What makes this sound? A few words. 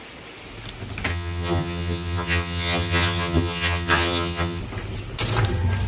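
wood fire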